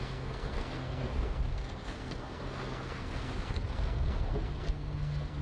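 Outboard engine of a center-console fishing boat running steadily at low speed through choppy water, with splashing wash and wind noise over it. The engine's pitch steps up a little near the end.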